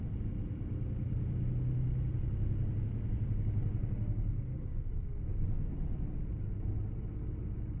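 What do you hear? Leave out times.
2010 Hino Blue Ribbon City Hybrid (BJG-HU8JMFP) city bus heard from inside.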